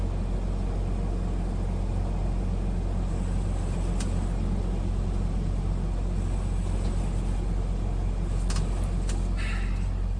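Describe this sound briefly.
Steady low drone of a semi-truck's engine and road noise, heard from inside the cab while driving.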